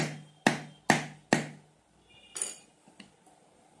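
Hard plastic tool handle tapping a rubber toy wheel's hub onto its axle rod: four sharp, evenly spaced taps about two a second, stopping about halfway through. A brief rattle follows a little later.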